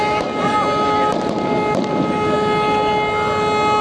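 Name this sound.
horn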